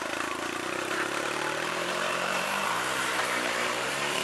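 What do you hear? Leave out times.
Engine of a factory-built two-wheel tractor (rotary tiller) pulling a rider on a sulky, running hard at racing speed.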